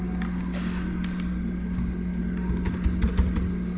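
Computer keyboard keys typed in a scattering of light clicks, over a steady low hum.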